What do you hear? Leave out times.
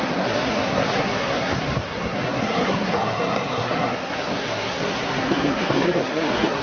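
Sea surf washing and foaming over shoreline rocks, a steady rushing of broken water.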